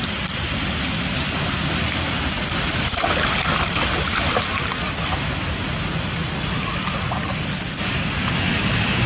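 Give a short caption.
Water splashing and sloshing as monkeys swim and play in a pond, over a steady low rumble.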